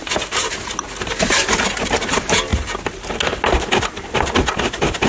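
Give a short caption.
Metal knocks, clinks and scrapes as a BMW E60's front steering knuckle and control arm are worked into place by hand.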